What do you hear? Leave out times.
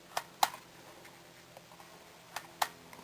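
Ceiling fan running with a faint steady motor hum, under many irregular sharp clicks and ticks that come in quick clusters at times.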